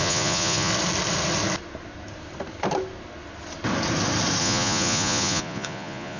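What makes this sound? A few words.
frying food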